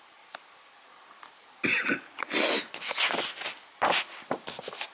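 Paper leaflet being handled and its pages turned: a run of rustles and crinkles starting about two seconds in, with the sharpest page snap just after four seconds.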